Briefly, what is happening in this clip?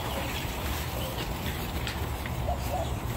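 Olde English Bulldogge puppies tussling, with a few faint short squeaks and scattered clicks over a steady low hum.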